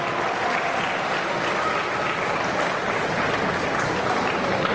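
Audience of students applauding, a steady mass of clapping with a few voices mixed in.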